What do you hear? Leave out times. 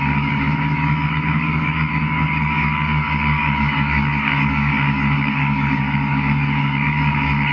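A tricopter's three electric motors and propellers running steadily in flight, heard from the onboard camera: a constant low hum under a high whine that wavers slightly in pitch.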